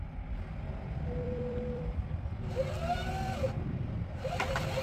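Magni telehandler's engine running steadily while the Woodcracker tree shear works in the top of a white pine. A whine rises and falls a little past halfway, and a sharp crack comes near the end.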